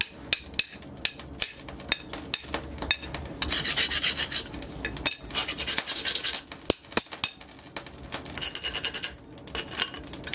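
A flat steel scraper worked by hand in repeated strokes across a steel machete blank on a post anvil. The metal-on-metal rasping is broken by many sharp clicks as the tool catches and knocks the blade, and there are two longer stretches of steady rasping in the middle.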